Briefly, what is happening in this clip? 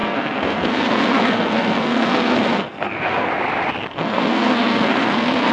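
Wind rushing over the microphone of a motorcycle-mounted camera while riding at speed, over the bike's engine and road noise.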